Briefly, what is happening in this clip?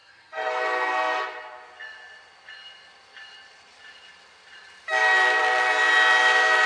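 Air horn of a CSX SD40-3 locomotive leading a freight, sounded for a grade crossing.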